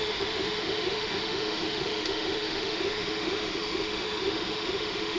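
Hypercube Evolution CoreXY 3D printer running a print: its stepper motors hum in a tone that wavers up and down as the print head moves, over a steady hiss.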